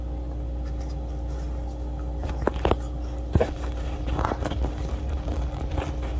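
Small dog chewing and gnawing at something on a quilted bedspread: three sharp cracks about two and a half seconds in, then softer scratchy crackling as it keeps working at it.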